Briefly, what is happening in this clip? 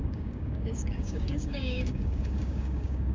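Steady low rumble of road and engine noise inside a moving car's cabin.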